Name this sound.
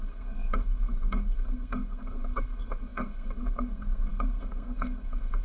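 fishing reel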